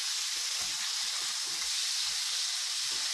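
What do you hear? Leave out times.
Chicken strips frying in hot oil in a pan, a steady loud sizzle, with short irregular scrapes and taps from a spatula stirring them.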